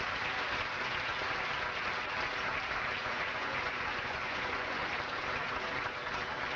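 Audience applauding steadily for an award recipient.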